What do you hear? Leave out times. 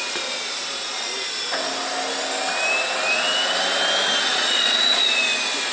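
Twin JetCentral Super Eagle model jet turbines in cool-down mode after shutdown.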